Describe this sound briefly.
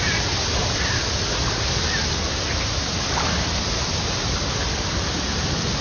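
Steady outdoor riverbank ambience: an even hiss of wind and moving water.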